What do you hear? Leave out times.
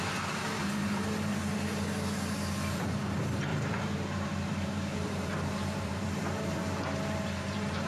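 Hitachi Zaxis 200 excavator's diesel engine running steadily under working load as the machine digs and swings, the engine note swelling at times. A few short knocks stand out above it.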